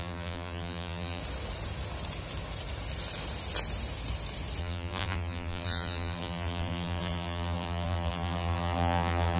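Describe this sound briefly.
Yellow croaker fish sizzling over a charcoal fire in a wire grilling basket, with a steady hiss and fine crackling from the hot coals.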